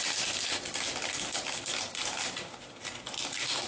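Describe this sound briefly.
Small plastic parts bag crinkling in the hands with irregular light clicks as the metal heatbed springs are taken out of it.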